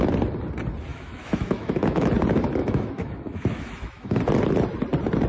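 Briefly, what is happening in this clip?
Aerial fireworks bursting one after another: deep booms of shells mixed with dense crackling.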